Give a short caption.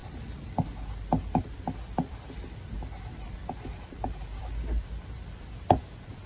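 Plastic stylus tip tapping and dragging on an iPad Pro's glass screen during handwriting: faint, irregular sharp ticks as each stroke touches down.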